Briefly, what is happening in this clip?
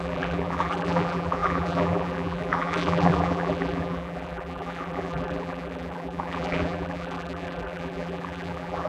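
Bowling-centre din.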